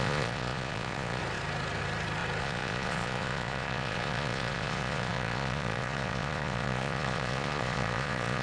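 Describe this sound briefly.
A fishing skiff's motor running steadily.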